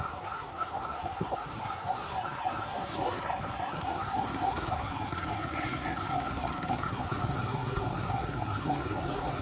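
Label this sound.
siren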